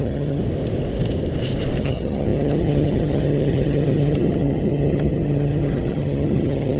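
Wind buffeting an action camera's microphone, a steady low rumble with no clear events in it.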